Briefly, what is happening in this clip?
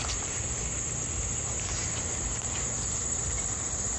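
Insects trilling steadily in one continuous high-pitched tone, over a constant low rumble.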